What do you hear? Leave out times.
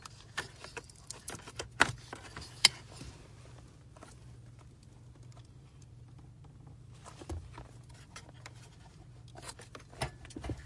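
Scattered clicks, taps and rustling of a shift boot being worked by hand down around a manual shifter lever and into the plastic center-console trim.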